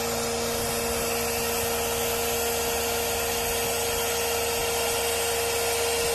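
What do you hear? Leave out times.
Italian HSD spindle of a CNC wood-carving router running with a steady whine while its bit routes grooves in a wood panel.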